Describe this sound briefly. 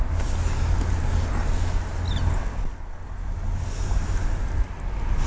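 Wind buffeting the camera microphone on open ice: a heavy, steady low rumble.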